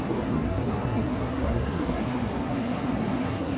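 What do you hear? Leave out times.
Steady din of a busy Shinkansen station concourse: an even rush of crowd bustle and building noise, with a faint low hum that comes and goes.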